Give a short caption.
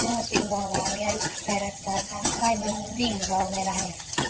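Metal spoon stirring and scraping around a stainless steel saucepan, clinking against the pan, with a light sizzle.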